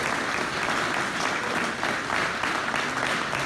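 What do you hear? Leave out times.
Steady applause from a group of people clapping.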